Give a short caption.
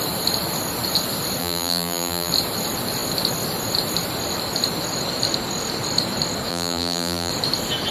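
Rainforest insects calling steadily.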